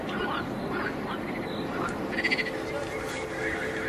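Frogs calling in a chorus over a steady background, with short pulsed croaks and a louder pulsed call about two and a half seconds in.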